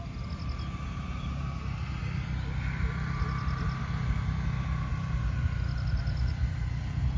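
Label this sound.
engine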